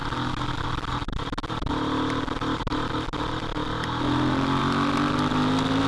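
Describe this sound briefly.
Motorcycle engine running on the move.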